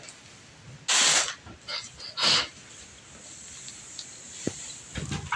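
Two short, sharp noisy bursts a little over a second apart, the first the loudest, then near the end a brief cat call that wavers in pitch.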